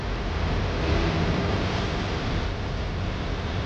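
Steady whirring hiss of the International Space Station's cabin ventilation fans and equipment, continuous and even, slightly louder for a couple of seconds about a second in.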